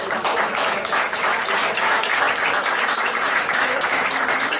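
Audience applauding: many hands clapping together in a dense, steady patter that swells up at the start.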